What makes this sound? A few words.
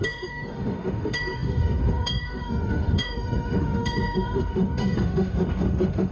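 steam locomotive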